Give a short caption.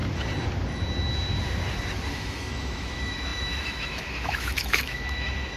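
SG1802 1/18-scale RC crawler's small electric motor and gearbox whining in a thin, steady tone as the truck wades through a shallow stream, over the steady sound of running, sloshing water.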